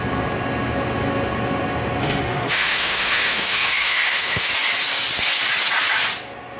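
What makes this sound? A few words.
air blow gun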